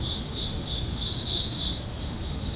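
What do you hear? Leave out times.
Japanese autumn insects singing together.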